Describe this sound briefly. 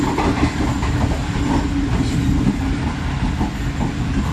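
Pakistan Railways Awam Express passenger coach running along the track, heard from inside by an open window: a steady rumble of steel wheels on rail with irregular clicks and knocks over the rail joints.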